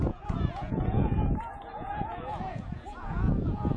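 People's voices at the touchline of an amateur football match, talking and calling out indistinctly.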